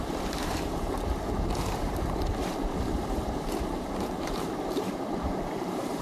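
Steady rushing outdoor noise with an unsteady low rumble, and a few faint clicks.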